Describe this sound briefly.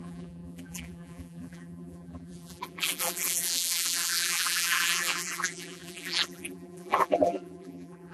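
Clicks and small metal knocks as a rusted revolver frame is handled and set into a plastic tub.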